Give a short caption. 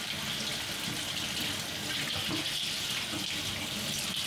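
Kitchen tap running steadily, its water splashing over a Commodore 16 keyboard being rinsed and into a steel sink, with a couple of brief knocks as the keyboard is handled.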